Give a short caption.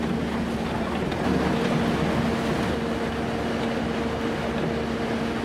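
Diesel shunting locomotive's engine running steadily under load as it hauls a brake van, over the rumble of wheels on the rails.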